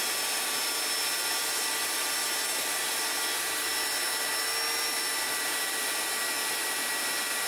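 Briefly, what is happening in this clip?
Vacuum cleaner running steadily: a rushing air hiss with a constant motor whine, its pitch lifting slightly a few times.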